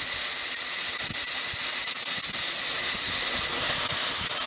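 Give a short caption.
Steam locomotive Dolgoch, an 1866 Fletcher Jennings tank engine, hissing steam loudly and steadily.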